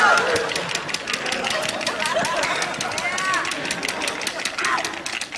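A hand-shaken rechargeable flashlight being shaken hard: a fast, regular clacking as its insides knock back and forth, with faint voices underneath.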